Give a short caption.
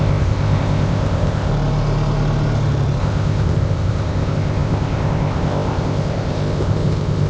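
ATV engine running steadily while riding, with wind noise and the splash and hiss of tyres through water and mud on a wet dirt track.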